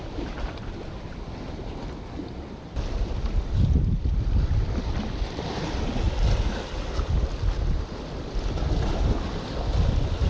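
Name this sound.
wind and waves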